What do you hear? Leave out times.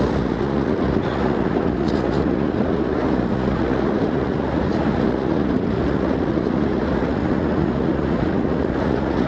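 Steady wind rush over the onboard camera's microphone as a Bixler 1.1 RC plane flies, with a faint wavering hum underneath from its electric pusher motor and propeller.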